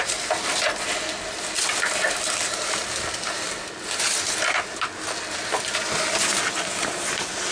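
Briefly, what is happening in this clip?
Dumeril's monitor lizards moving through a terrarium, with irregular scratching and rustling as their claws and bodies drag over cork bark, soil and dry leaves.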